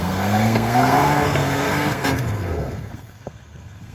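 Jeep Cherokee's engine revving with rising pitch under load as it claws up a snowy, rutted slope, over a haze of tyre and snow noise. About two and a half seconds in the driver comes off the throttle and the engine falls back to a much quieter run.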